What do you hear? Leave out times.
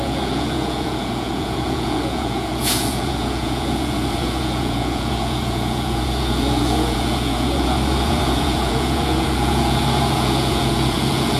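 Diesel engines of loaded Hino 500 cargo trucks running steadily as they approach.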